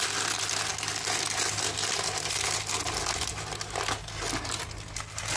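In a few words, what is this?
baking paper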